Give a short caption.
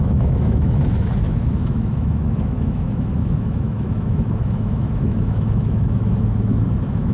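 Steady low rumble of a car driving, tyre and engine noise heard from inside the cabin.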